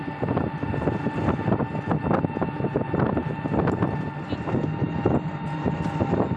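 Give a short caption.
Wind buffeting the microphone of a moving vehicle, rising and falling in gusts, over steady engine and road noise.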